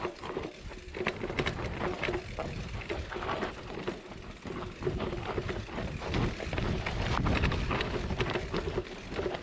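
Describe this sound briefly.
Mountain bike descending a dirt singletrack: tyres rolling over the dirt, with the bike rattling and clicking over roots and rocks and surges of low rumble.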